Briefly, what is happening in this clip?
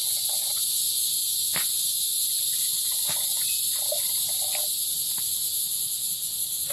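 A steady high-pitched chorus of crickets that swells and fades.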